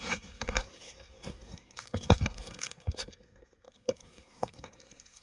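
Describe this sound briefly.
Dry leaves crunching and rustling underfoot and under handling, mixed with knocks and rubbing of a handheld phone and a webbing strap. Sharp clicks and knocks come throughout.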